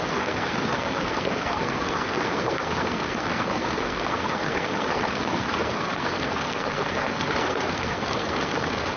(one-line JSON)
{"title": "初英親水生態公園, 南華村 - Streams", "date": "2014-08-28 09:02:00", "description": "Streams of sound, Hot weather\nZoom H2n MS+XY", "latitude": "23.95", "longitude": "121.54", "altitude": "82", "timezone": "Asia/Taipei"}